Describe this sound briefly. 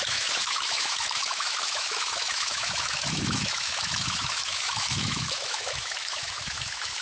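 Shallow water running steadily over rocks and mud in a small channel.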